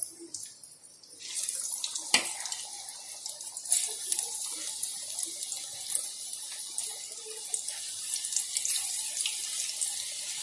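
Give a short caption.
Onion pakora batter deep-frying in hot oil in an aluminium kadhai.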